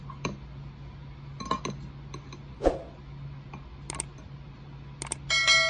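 Serving utensil knocking and clinking against dishes while curry is served onto a plate of rice: several light clicks and a dull knock, then near the end a louder clink that rings on with a clear tone and fades.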